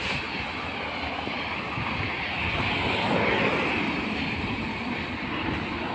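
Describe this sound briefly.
Road traffic: a series of vehicles passing one after another, each a swell of tyre and engine noise that rises and fades.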